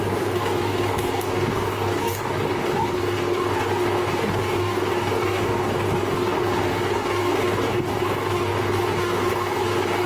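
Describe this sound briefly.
Small electric lathe running with a steady hum while a hand-held cutting tool shapes a spinning ebonite pen barrel.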